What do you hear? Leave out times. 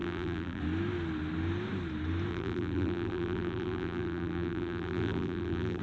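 Off-road 4x4 engine revving up and falling back again and again, the throttle constantly worked as the vehicle crawls over a rough dirt trail.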